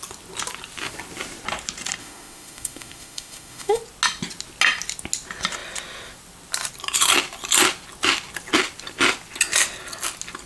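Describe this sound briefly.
Close-miked eating sounds.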